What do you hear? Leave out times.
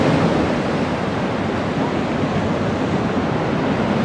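Sea surf washing onto a beach: a steady wash of water.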